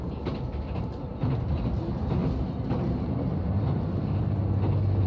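Inside a JR West KiHa 187 diesel railcar at speed: wheels clack over rail joints every second or so above a steady running rumble. Near the end, the diesel engine's low drone swells and grows louder.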